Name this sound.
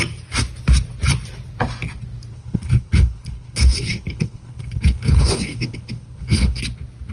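wood carving knife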